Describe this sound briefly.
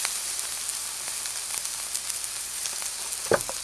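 Elk steak sizzling as it sears in a hot frying pan.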